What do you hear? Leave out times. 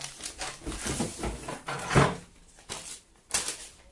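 Unboxing handling noise: cardboard box and packing paper rustling while a metal rocket stove and its wire fuel shelf clink and knock.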